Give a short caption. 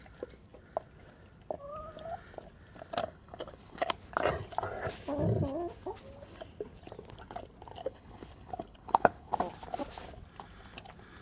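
Chocolate Labrador chewing and crunching on something, a steady run of short wet clicks and crunches, with a few short clucks from a hen pecking close by.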